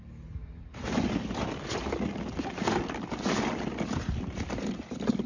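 Hollow plastic ball-pit balls clacking and rustling against each other as a hand digs through them, a dense run of small knocks starting about a second in.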